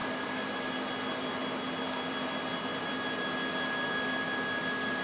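Heidelberg Saphir HiRes flatbed scanner running as its motorised film tray slides out, a steady mechanical hum with several constant high whining tones.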